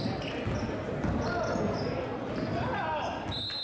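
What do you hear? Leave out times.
Basketball dribbling and shoes on a hardwood gym floor, with spectators' voices echoing through the gymnasium.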